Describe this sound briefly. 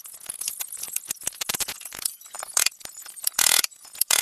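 Irregular light clicks, clinks and rattles of metal engine parts being handled on a workbench: a finned air-cooled cylinder, a piston ring compressor and an oil can.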